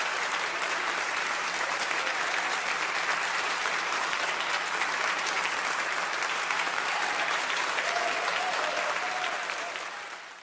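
Audience applauding in a large, echoing church, fading out near the end.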